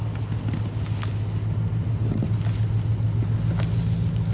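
Engine idling steadily with an even low hum, with a few faint ticks and knocks over it.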